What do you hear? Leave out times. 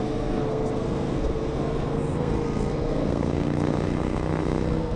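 Sport motorcycle engine pulling at speed, its note rising slowly, over a steady rush of wind noise.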